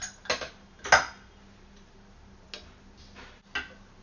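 Several sharp metal clinks and knocks as a small steel cup is lifted out of an aluminium pressure cooker and set down on a stone counter. The loudest knock comes about a second in.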